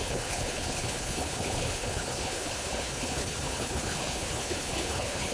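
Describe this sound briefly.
Steady outdoor background noise: an even hiss with a low rumble underneath, and no distinct sound standing out.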